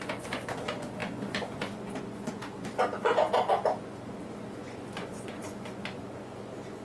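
Rooster clucking in short, quick calls while mounting a shoe, with a louder run of rapid clucks about three seconds in.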